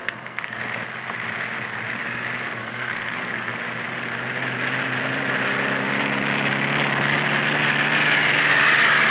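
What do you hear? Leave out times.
Single-engine propeller aircraft running steadily.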